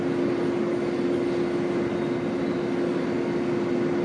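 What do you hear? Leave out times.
R160-series subway train standing in the station with its doors open, its air-conditioning and onboard equipment giving off a steady hum with one clear held tone.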